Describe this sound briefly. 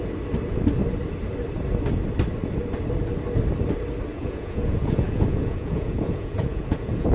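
Indian Railways passenger coach running slowly along the track, with a steady low rumble and scattered sharp clicks from the wheels.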